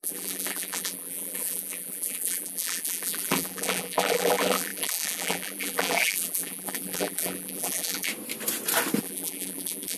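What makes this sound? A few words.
battery terminals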